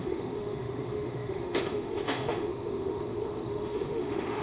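Industrial coverstitch machine running steadily as it stitches down a folded elastic edge, with two short clicks about two seconds in.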